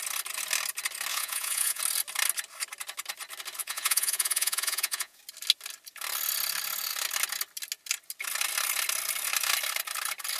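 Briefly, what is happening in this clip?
A hand file scraping across plum wood in short strokes.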